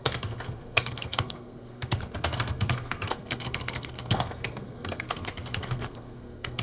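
Typing on a computer keyboard: faint, quick, irregular key clicks with a couple of short pauses.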